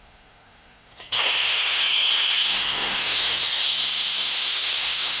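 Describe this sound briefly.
Instant Pot pressure cooker's steam release valve pushed from sealing to venting with a fork: a couple of short clicks.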